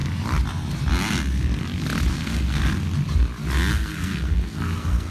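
Several motocross dirt bikes racing, their engines revving up and falling back again and again as they take the jumps, over a heavy uneven low rumble.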